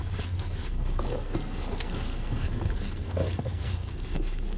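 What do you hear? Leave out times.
Wind on the microphone over the low steady rumble of the boat, broken by many short scratchy clicks.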